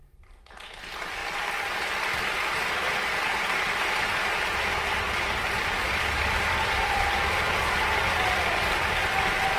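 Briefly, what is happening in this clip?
A concert hall audience applauding: a brief hush.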